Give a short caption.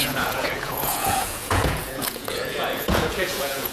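Cardboard shoe boxes knocking on a countertop as they are handled.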